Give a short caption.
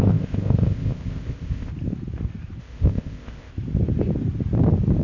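Wind buffeting the microphone.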